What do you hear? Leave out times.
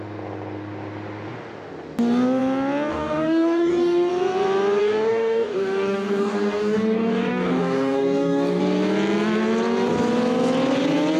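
Racing motorcycles running hard on track, engines accelerating through the gears: the engine note climbs, drops back at each upshift and climbs again, over and over. Early on the sound is quieter and steadier.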